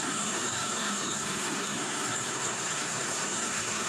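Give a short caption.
Speedway Motors benchtop drill press running steadily as its quarter-inch bit drills through a cast metal skull air cleaner housing.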